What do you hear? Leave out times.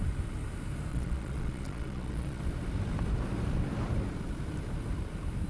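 Toyota Tacoma pickup driving off-road: a low, uneven rumble of engine and tyres over rough ground, with some wind noise on the microphone.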